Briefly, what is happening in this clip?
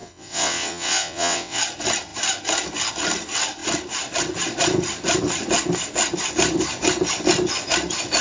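Hand hacksaw cutting a piece of square steel tube clamped in a bench vise, in quick, even back-and-forth rasping strokes.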